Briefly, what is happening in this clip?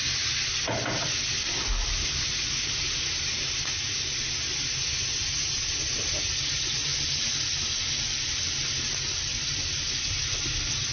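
Chopped onion sizzling as it fries in hot oil in a small non-stick pan: a steady hiss that builds as the onion goes in, with scattered pops and a few louder knocks.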